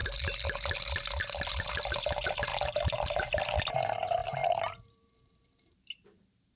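Red wine glugging as it is poured from a bottle into a large wine glass, in rapid, even pulses that stop abruptly about four and a half seconds in.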